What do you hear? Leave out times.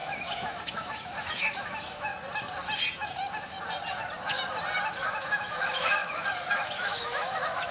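A large flock of tundra swans and Canada geese calling without a break, a dense chorus of many overlapping honking calls, with short, higher calls of smaller birds scattered on top.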